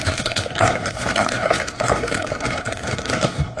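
Hands handling and rummaging through small hard parts: a dense run of quick clicks and rattles, with one sharper knock about a second in.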